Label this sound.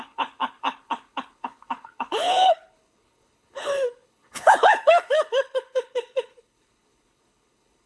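laughter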